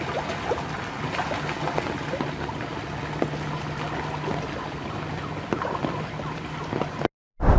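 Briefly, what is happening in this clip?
Pangasius catfish splashing and thrashing at the water's surface while feeding in a pond, a continuous churning of water full of small splashes.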